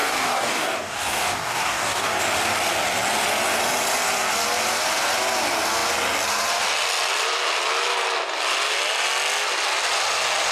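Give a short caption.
Several demolition derby trucks' engines revving hard, their pitch climbing and falling again and again over steady loud noise.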